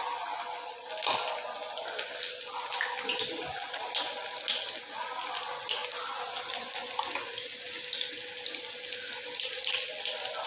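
Battered eggplant pakoras deep-frying in hot oil in a kadai: a steady sizzling hiss full of small crackles and pops, with one sharper pop about a second in.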